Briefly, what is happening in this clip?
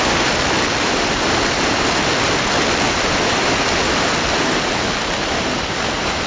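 Onboard sound of an electric ducted-fan Mirage 2000 model jet in low, fast flight.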